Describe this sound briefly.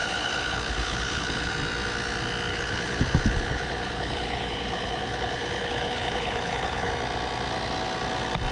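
Small electric oil extractor pump running steadily with a whine, sucking engine oil up through its tube from the dipstick hole.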